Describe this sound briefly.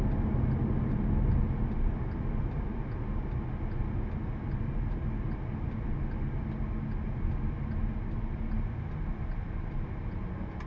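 Cabin noise inside a moving 2014 Volkswagen Passat 1.8T, with its turbocharged four-cylinder engine: a steady low engine hum over tyre and road noise.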